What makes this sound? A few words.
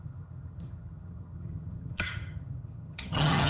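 oscillating multi-tool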